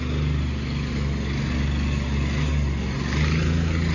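Engine-driven vibrating plate compactor running steadily as it compacts a freshly laid gravel drainage base.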